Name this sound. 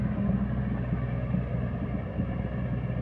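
excavator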